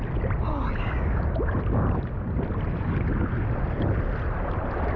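Wind buffeting the microphone outdoors: a steady, loud low rumble with a hiss of noise above it.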